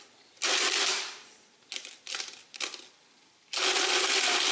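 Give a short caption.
Madas BZS electric mechanical calculator: keys clicking and clunking as a number is set.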